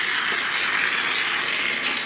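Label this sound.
spray foam can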